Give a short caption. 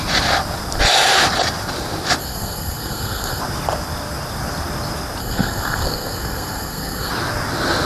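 Handling noise from the wing's onboard camera as the foam flying wing is picked up and carried: scattered knocks, rubs and rustles.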